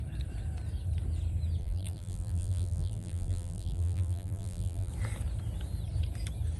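Outdoor ambience: a steady low rumble with faint bird chirps and a few scattered light clicks.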